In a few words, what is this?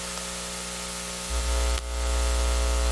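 PA hum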